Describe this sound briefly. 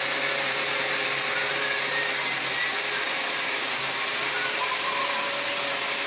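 Handheld angle grinder working rust off a steel Model A frame, running steadily.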